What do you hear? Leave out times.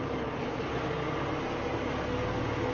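MTZ-892 tractor's diesel engine running under way.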